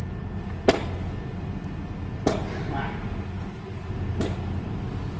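Three sharp knocks, about one and a half to two seconds apart, over a steady low rumble.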